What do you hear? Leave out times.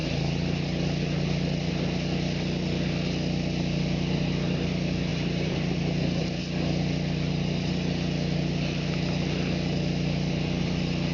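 Engine-driven pressure washer running steadily while its wand hisses as it sprays water and cleaning solution onto an aluminum truck wheel.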